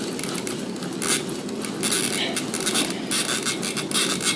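Closed-face spincast fishing reel being cranked to wind new line onto its spool: bursts of rapid clicking, starting about a second in.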